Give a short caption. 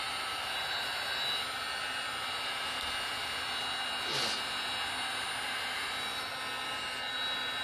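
Milwaukee M18 cordless heat gun blowing steadily, a constant rush of fan and hot air, heating a decal's adhesive to loosen it for peeling.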